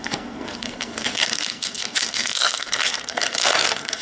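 Foil wrapper of a trading-card booster pack being torn open and crinkled by hand, a run of crackles starting about a second in and loudest near the end.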